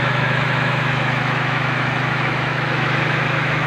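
KD 820 Pro mini rice mill running steadily under load, milling paddy: a constant low machine hum beneath a dense rushing noise of grain moving through the huller and polisher.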